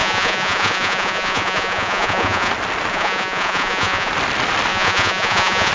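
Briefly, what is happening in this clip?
Steady rushing airflow on the onboard camera of an FPV Raptor model plane in flight: a loud, even hiss with no clear motor tone.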